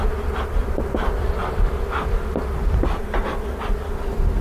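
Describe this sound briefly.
Honeybees buzzing steadily around an open hive, a sustained hum from a colony that is upset at being worked.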